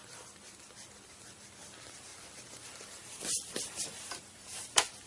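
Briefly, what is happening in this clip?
Pen drawing on paper: short, irregular scratching strokes of the tip across the sheet, with the hand rubbing and brushing over the paper.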